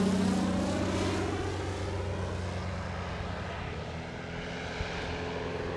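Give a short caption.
Van's RV-6 single-engine propeller plane making two low passes. Each time the engine and propeller drone swells as it approaches and drops in pitch as it goes by overhead.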